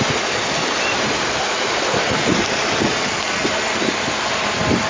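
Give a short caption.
Steady rush of wind and sea on a sailboat under way, with wind buffeting the microphone and scattered short low thumps.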